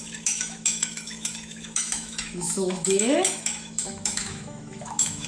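Metal spoon stirring cornstarch into water in a glass measuring cup, clinking against the glass about three times a second to dissolve the starch.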